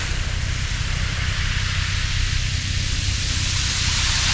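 Wind rumbling on the camera microphone over a steady hiss of small waves washing onto a shingle beach.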